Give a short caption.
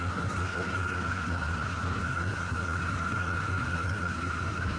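Ford F-150 pickup engine idling, heard from under the front of the truck, with a steady high-pitched whine over the low engine rumble.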